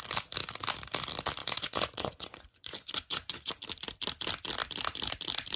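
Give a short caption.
Long false fingernails rapidly tapping and scratching on a glossy plastic phone case.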